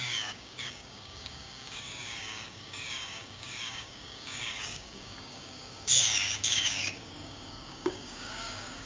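Electric nail drill whining as it files gel off an artificial nail, its pitch dipping and rising as the bit is pressed on and eased off, with a louder grinding stretch about six seconds in. The bit is not coarse enough to grab and strip the gel layers quickly.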